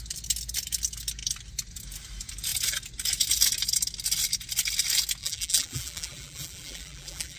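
Plastic food packaging rustling and crinkling as a wrapped mochi is handled, over a low steady hum, with a soft knock about five and a half seconds in.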